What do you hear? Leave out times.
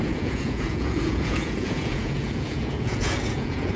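Loaded container flatcars rolling past close by: a steady low rumble of steel wheels on the rails, with occasional clacks over the rail joints.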